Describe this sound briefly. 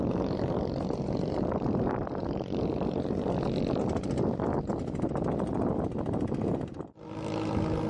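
Engines of several small racing boats running hard at high revs. Their pitches overlap and drift up and down as the boats race past.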